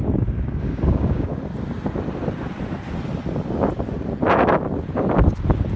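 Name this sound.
wind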